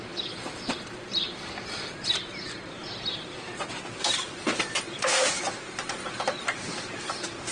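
A small bird calling, faint: a short falling chirp repeated about once a second. About halfway through come a few light knocks and a brief scrape of wooden pieces being handled on the bench.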